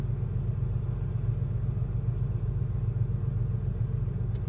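Steady low engine rumble of a large purse-seine fishing vessel's diesel as it leaves harbour. A brief click sounds near the end.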